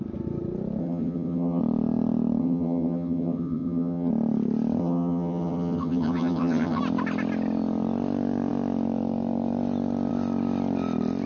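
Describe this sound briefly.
Small single-cylinder underbone motorcycle engine running under load, its pitch rising and falling with the throttle.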